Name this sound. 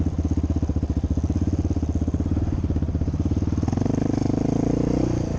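ATV engine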